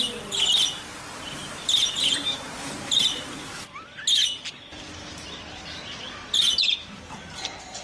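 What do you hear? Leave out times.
Budgerigars chirping.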